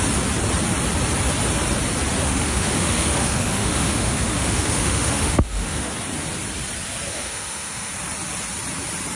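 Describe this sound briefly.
Muddy flash-flood water rushing down a rocky channel: a loud, steady rush of water with a heavy low rumble.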